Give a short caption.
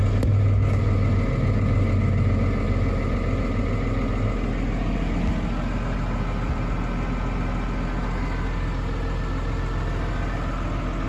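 New Holland T7.225 tractor's six-cylinder diesel engine idling steadily, heard from inside the cab.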